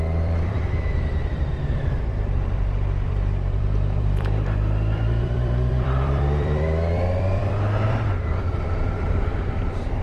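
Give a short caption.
Motorcycle engine under way.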